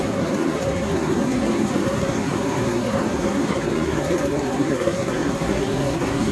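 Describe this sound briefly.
Machinery of an automated pallet strapping and conveying line running: a steady hum of several tones over constant mechanical noise, with no separate knocks or clicks.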